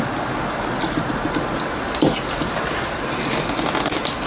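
Scattered sharp clicks and taps of small metal and plastic parts as a load motor is worked into a camcorder tape-deck mechanism by hand. Two clicks stand out as louder, about two and four seconds in.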